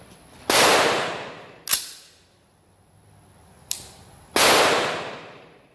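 Two loud gunshots about four seconds apart, each echoing and dying away over about a second under the covered range roof. Between them come a few shorter, sharper cracks.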